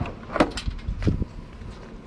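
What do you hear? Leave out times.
Irregular knocks and clatters from curbside junk being handled and set down, including a metal plant stand, over a low rumble.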